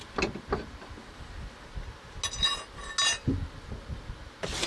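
Metal clinking and knocking as a new rear strut's lower end is pried down and slid onto its suspension bracket with a steel pry bar: a few light knocks, then two ringing metallic clinks between two and three and a half seconds in, a dull thud, and a short scrape near the end.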